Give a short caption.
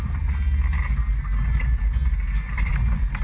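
Polaris RZR XP 1000 side-by-side's parallel-twin engine running under way over a rocky trail, a steady low rumble.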